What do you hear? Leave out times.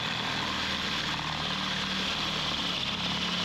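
Ryobi cordless drill running steadily under load, boring a hole into the front Dana 30's cast-iron diff housing for the e-locker's wiring bung, a steady motor drone with a thin high whine.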